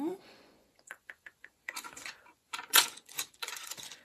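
Small hard clicks and taps from a gel paint pot being handled and its lid unscrewed: a quick run of light ticks, then a few louder clacks, the loudest about three seconds in.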